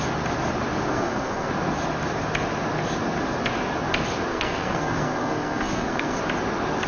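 Chalk on a blackboard: a quick series of short strokes and taps, roughly two a second, as small arrows are drawn one after another, over a steady room hiss.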